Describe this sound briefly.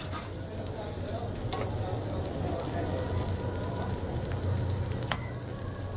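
Fried rice sizzling on a steel hibachi griddle as metal spatulas scrape and clack against the plate.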